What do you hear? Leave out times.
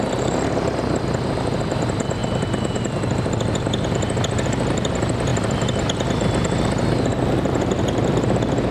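A light aircraft's piston engine and propeller droning steadily in flight, with air rushing past.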